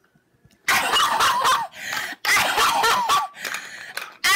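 A person's voice making loud, raspy, wordless noises in three bursts, starting about a second in, the pitch wavering and gliding: a puppeteer voicing a patient's garbled answer.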